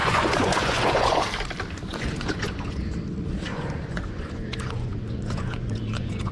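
A hooked bass splashing at the water's surface for about a second and a half, followed by lighter scattered ticks and rustles as it is swung into the boat.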